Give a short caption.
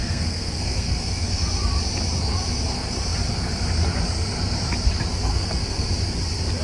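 Steady, high-pitched chorus of insects with a steady low hum underneath.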